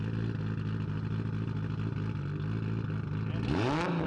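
Nissan Skyline R32 GT-R's straight-six idling steadily. About three and a half seconds in it gives one quick rev that rises sharply and falls back to idle.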